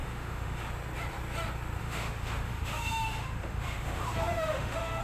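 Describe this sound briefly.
Steady low engine and road rumble from driving behind a heavy MAN TGS 6x6 truck hauling an excavator on a lowboy trailer over a rough road. Short high-pitched calls come and go over the rumble.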